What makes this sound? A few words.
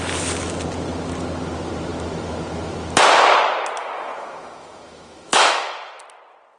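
revolver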